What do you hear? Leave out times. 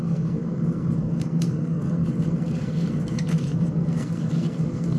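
Scattered small clicks and scrapes of hands and a small tool working on an FPV drone's frame and wiring, over a steady low hum.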